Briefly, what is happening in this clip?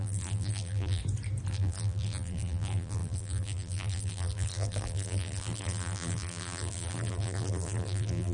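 Cats and kittens lapping a creamy liquid treat from bowls and a plate: many quick, faint wet clicks, over a low steady hum.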